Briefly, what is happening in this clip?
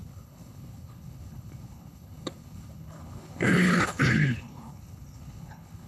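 A person clearing their throat.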